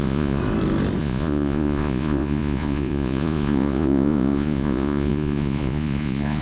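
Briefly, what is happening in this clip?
Dirt bike engine heard on board while riding a dirt trail, its pitch rising and falling over and over as the rider works the throttle and shifts gears.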